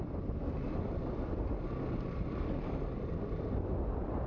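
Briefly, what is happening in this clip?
Motorcycle engine running while riding, under heavy wind rumble on the microphone.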